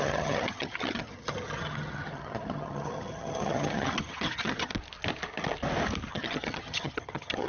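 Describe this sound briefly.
Skateboard wheels rolling on concrete over several runs, swelling and fading, cut by many sharp clacks as the board is popped and lands. There are also scrapes of the trucks grinding along a concrete ledge during frontside smith grind attempts.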